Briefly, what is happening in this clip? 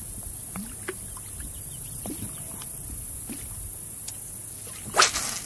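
A topwater bass lure being worked across calm water.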